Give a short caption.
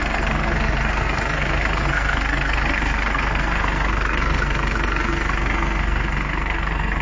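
Farm tractor's diesel engine running steadily close by, with a truck engine running behind it, while the tractor tows a sugarcane truck stuck in the soft field.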